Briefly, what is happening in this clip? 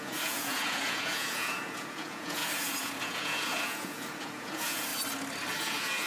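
Posch SmartCut 700 automatic gravity-fed circular firewood saw running steadily while its blade cuts a log into rounds.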